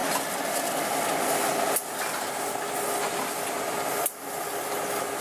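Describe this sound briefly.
New England Central end-cab diesel switcher locomotive 2340 running past slowly at close range, its engine running steadily.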